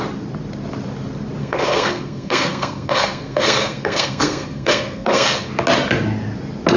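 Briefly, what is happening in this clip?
A kitchen knife scraping finely chopped onion off a cutting board into a glass dish in a series of scraping strokes.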